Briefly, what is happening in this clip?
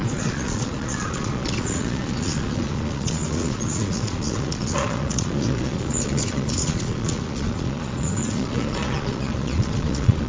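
Hummingbirds giving short, high chip calls scattered throughout, over a low steady hum. A few dull low thumps late on.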